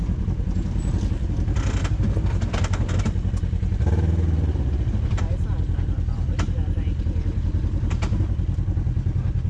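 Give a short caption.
Side-by-side UTV engine running steadily at low speed as the machine crawls over a rocky trail, with frequent knocks and clatter from the tyres and chassis working over rocks.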